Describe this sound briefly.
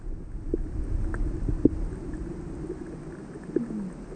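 Muffled underwater sound through a camera's waterproof housing: water rumbling and sloshing in low surges with a steady low hum beneath, and scattered faint clicks.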